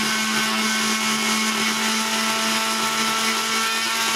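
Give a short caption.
Deko oscillating multi-tool running steadily with its blade plunge-cutting into a thick slab of wood, a constant buzzing whine that shifts slightly in pitch a couple of times.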